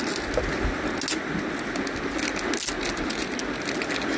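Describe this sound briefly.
River water flowing steadily over stones, with sharp snaps and clatters of dry twigs and sticks being broken and laid for a fire.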